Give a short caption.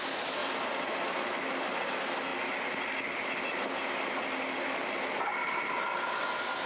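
Steady, loud, hiss-like noise of running shop machinery.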